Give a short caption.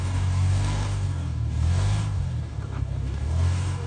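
Jeep engine running at low speed with a steady deep rumble as the vehicle creeps forward.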